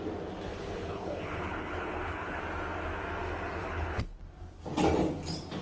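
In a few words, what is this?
elevator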